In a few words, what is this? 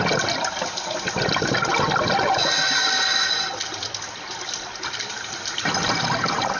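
scuba bubbles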